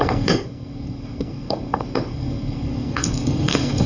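Light metallic clicks and taps in small scattered clusters as the small base-plate screws of a Kodak Retina IIIS camera body are tightened.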